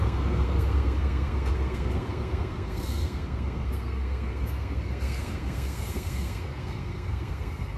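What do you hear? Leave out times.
HST power car's MTU 16V4000 diesel engine under power, accelerating away from a standstill.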